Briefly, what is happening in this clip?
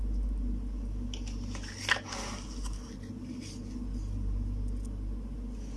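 Hard plastic toy-kitchen pieces clicking and knocking as they are handled and set down.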